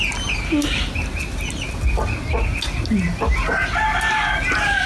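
Chickens: a rooster crows once, a held call of about a second near the end, over a steady run of soft, quick high-pitched pulses, with a couple of short low clucks and a few small clicks.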